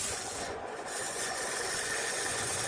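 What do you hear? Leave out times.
Turning tool cutting into wood spinning on a lathe: a continuous rough hiss of shavings being peeled off, broken by brief gaps as the tool lifts off the wood about half a dozen times.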